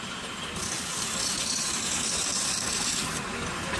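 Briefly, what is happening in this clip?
Wood lathe running with a large wooden blank spinning and no tool cutting, a steady mechanical running noise.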